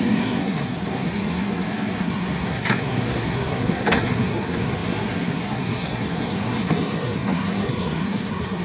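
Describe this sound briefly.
Diesel engine of a Hidromek wheeled excavator running steadily as it digs, a constant low hum. About half a dozen sharp knocks break through it.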